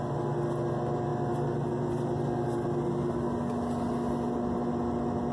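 Steady mechanical hum made of several held tones, with a brief drop to silence near the end.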